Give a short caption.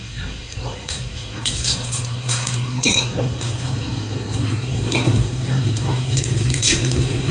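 Hard candies being unwrapped by hand: plastic wrappers crinkling, with sharp clicks as candies knock against a ceramic plate.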